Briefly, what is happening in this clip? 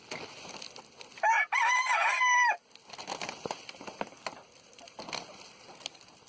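Icelandic roosters crowing.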